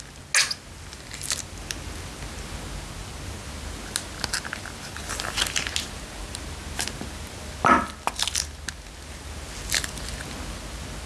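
Slime being squeezed out of plastic bags into a glass dish: soft plastic crinkling and small wet, sticky crackles. Two louder short squelches come about half a second in and about eight seconds in, the second with a brief squeaky tone.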